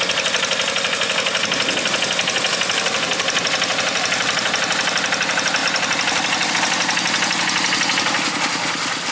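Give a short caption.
Single-cylinder diesel engine of a two-wheel hand tractor, chugging steadily under load as its cage wheels work through paddy mud.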